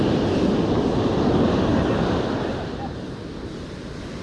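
Surf washing on a beach, with wind buffeting the microphone; the roar is louder at first and eases off about two and a half seconds in.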